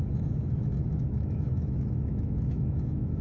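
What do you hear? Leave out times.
Airbus A330-900's Rolls-Royce Trent 7000 engines and airframe heard from inside the passenger cabin during the takeoff run: a loud, steady, low rumble that holds level throughout.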